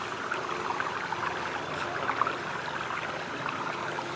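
Water running and splashing steadily, with a dense patter of small trickling drops.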